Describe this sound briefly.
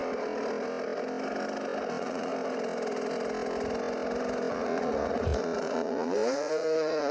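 Enduro dirt bike engine running at a steady pitch.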